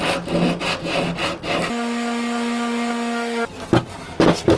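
Quick back-and-forth rubbing strokes, about five a second, of sandpaper worked by hand on the freshly cut end of a poplar board. This is followed by a steady hum lasting under two seconds, then a few sharp wooden knocks as a wooden cabinet is handled.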